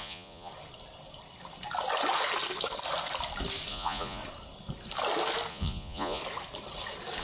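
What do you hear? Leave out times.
Water splashing as a person wades and scoops at the surface with her hands: about five separate splashes, with quieter water sounds between.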